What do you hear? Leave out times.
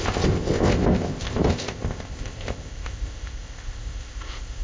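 Footsteps and cloth rustling of a group of people walking in.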